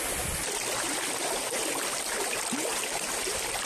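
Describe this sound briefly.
Shallow river water running steadily.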